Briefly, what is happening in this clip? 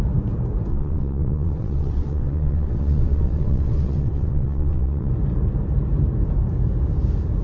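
Steady low road and engine rumble heard from inside a moving car's cabin.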